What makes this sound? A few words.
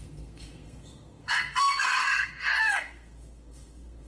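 rooster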